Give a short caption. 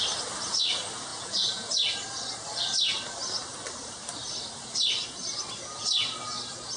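A young sparrow chirping.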